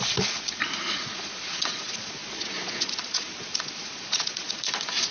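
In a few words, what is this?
handling noise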